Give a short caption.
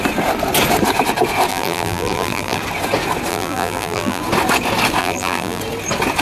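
A cloth rag rubbing and wiping over a motorcycle's wet plastic headlight cowl and visor, with faint scattered clicks and handling knocks.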